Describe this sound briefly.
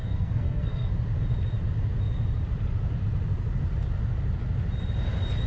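BMW C 400 X scooter's single-cylinder engine running at speed under heavy wind rush on a windscreen-mounted camera, a steady deep rumble throughout.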